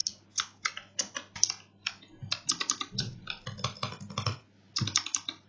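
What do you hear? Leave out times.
Razer Huntsman Mini optical-switch keyboard clacking under rapid gaming keypresses. The keystrokes come in irregular flurries broken by brief pauses.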